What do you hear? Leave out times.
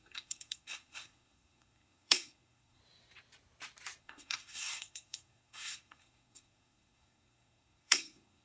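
Click-type torque wrench tightening ARP head stud nuts, giving a sharp click each time a nut reaches the set torque: about five loud clicks spread irregularly, with quieter ratchet clicking and rattling between them as the wrench is reset and moved to the next stud.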